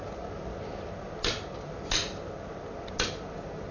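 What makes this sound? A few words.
model railway point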